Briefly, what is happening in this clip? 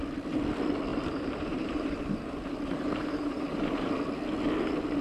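Mountain bike rolling down a dirt trail, heard from a camera on the bike or rider: steady tyre and wind noise with a constant steady hum.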